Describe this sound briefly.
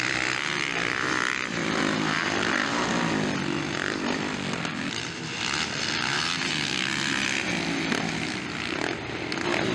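Motocross dirt bikes racing on a dirt track, their engines revving up and dropping back again and again as the riders accelerate and shift. At times several engines overlap.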